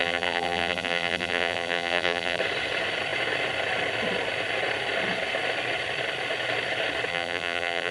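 Steady noise inside a JR West 221 series electric train, heard from just behind the driver's cab, even in level throughout with no distinct knocks or clicks.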